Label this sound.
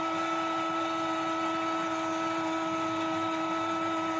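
commentator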